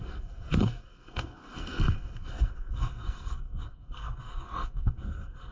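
Scrapes and small knocks of boots and hands on rock while scrambling, with two sharper knocks, one about half a second in and another a little over a second later.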